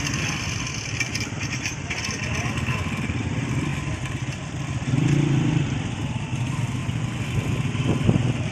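An engine running steadily with a low pulsing note, swelling briefly about four and a half seconds in.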